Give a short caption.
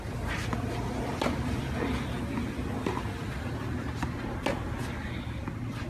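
A tennis rally.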